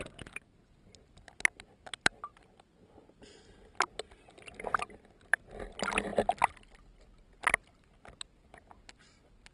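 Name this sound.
boat splashing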